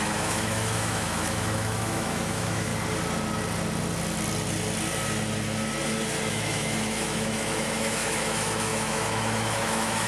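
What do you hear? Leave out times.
Engine of a Gravely 260 Z zero-turn mower running steadily as the mower drives.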